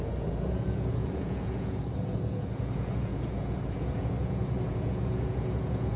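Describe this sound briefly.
Scania L94UB bus's rear-mounted five-cylinder diesel engine, heard from inside the passenger cabin as the bus pulls away.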